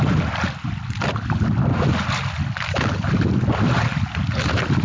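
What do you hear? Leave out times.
Wind buffeting the phone's microphone on an open outrigger fishing boat, with the wash of the sea around the hull; the rumble is uneven and gusty.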